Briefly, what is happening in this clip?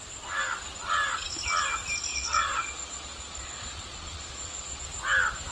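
A crow cawing in three bouts of four or five calls each.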